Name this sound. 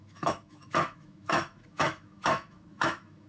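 kitchenware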